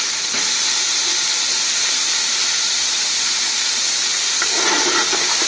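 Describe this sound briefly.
Chopped onions and garlic frying in hot oil in a pan, a loud steady sizzle.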